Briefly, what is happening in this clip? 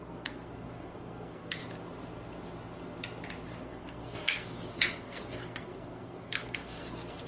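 Handheld torch being lit and burning.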